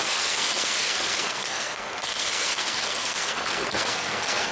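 Dry leaves and twigs on the forest floor crackling and rustling under a person lying down on them, over a steady rushing hiss, with a few sharp ticks.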